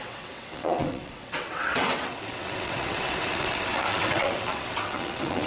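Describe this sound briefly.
Riello VFX 300 rotary transfer machine machining brake master cylinder bodies.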